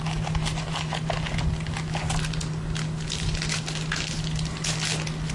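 Foil wrapper of a Panini Prestige football card pack crinkling and rustling in irregular crackles as hands handle the pack and cards, over a steady low hum.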